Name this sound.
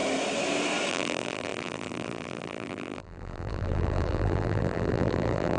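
garbage truck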